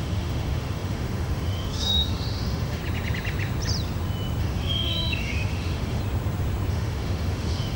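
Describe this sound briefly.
Songbirds chirping and calling in a garden.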